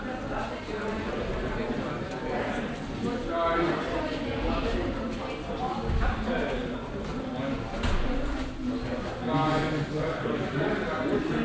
Im Hörsaal Zentrum der Universität.
Der Klang von Studentenstimmen, die im Vorraum der Hörsäle auf die Vorlesungen warten.
Inside the auditorium center of the university.
Projekt - Stadtklang//: Hörorte - topographic field recordings and social ambiences